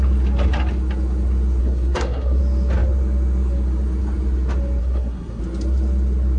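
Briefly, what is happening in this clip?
Engine of heavy land-clearing equipment running steadily at working throttle while it tears into brush, with scattered sharp cracks and clanks.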